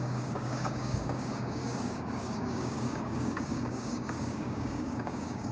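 Cloth duster rubbing across a whiteboard, a steady swishing wipe as the marker writing is erased.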